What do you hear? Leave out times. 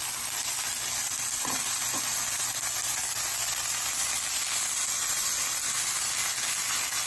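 Broccoli rabe and arugula with onion and peppers sizzling steadily in hot oil in a frying pan.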